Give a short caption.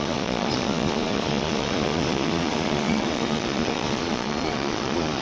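LHB passenger coaches rolling past along a station platform, a steady rumble of wheels on the rails.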